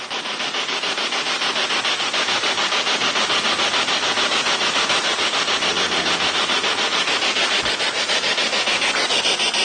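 Spirit box sweeping through radio stations, giving loud hissing static chopped into rapid, even bursts many times a second.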